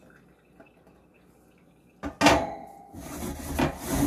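A wire oven rack clanks against a stainless steel sink about two seconds in, ringing briefly, then steel wool starts scrubbing back and forth across the rack's wires.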